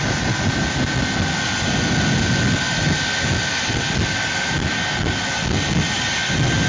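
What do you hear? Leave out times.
The Shockwave semi truck's three jet engines run with a steady high whine and hiss.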